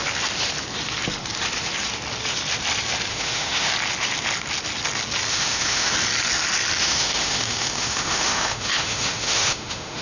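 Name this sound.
plastic wrap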